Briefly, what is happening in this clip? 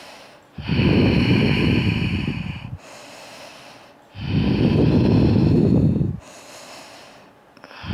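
A woman breathing slowly and audibly through the throat, in the ujjayi manner of a yoga practice, while holding a pose.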